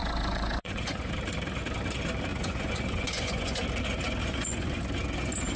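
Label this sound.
tractor engine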